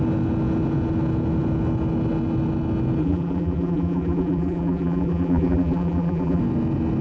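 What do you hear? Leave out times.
Airliner cabin noise in flight: the wing-mounted jet engine's steady drone with a constant hum, heard from a window seat beside the engine.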